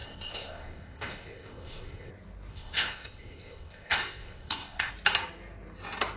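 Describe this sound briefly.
Metal spoon clinking and scraping against a glass baking dish.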